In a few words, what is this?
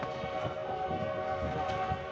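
steam whistle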